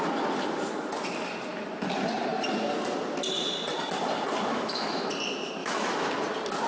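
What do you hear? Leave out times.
Badminton rally on an indoor court.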